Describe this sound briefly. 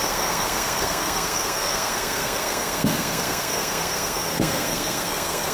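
Distant aerial firework shells bursting: seven sharp bangs spaced unevenly.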